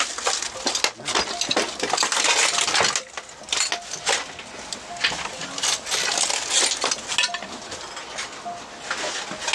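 Crunching and rustling with many sharp clicks, knocks and clinks, as of someone moving about and handling clutter and debris. It is densest for the first three seconds, then thins to scattered knocks.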